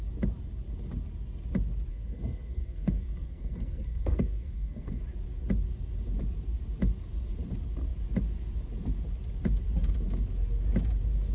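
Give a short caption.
Car driving, heard from inside.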